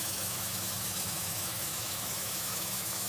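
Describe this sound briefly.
Tomato and seafood sauce simmering and sizzling in a frying pan, stirred with a wooden spatula that knocks on the pan now and then.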